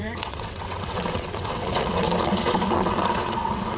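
Truck engine running under load, growing louder over a few seconds, mixed with rough scraping noise.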